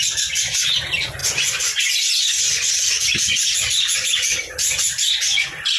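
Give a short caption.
A flock of budgerigars chattering without pause: a dense mix of warbles, short chirps and the odd squawk.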